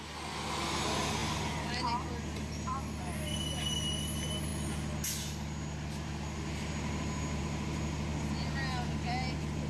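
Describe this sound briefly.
Gillig Advantage Low Floor transit bus idling at a stop with a steady low engine hum.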